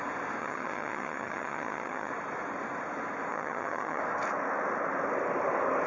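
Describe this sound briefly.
Outdoor rail and traffic noise.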